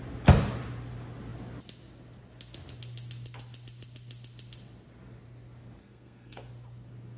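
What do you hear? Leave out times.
Built-in Whirlpool microwave running with a steady low hum.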